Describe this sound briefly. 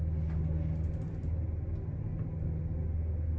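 Toshiba traction elevator car (15-person, 1000 kg) travelling downward, heard from inside the cab: a steady low hum and rumble.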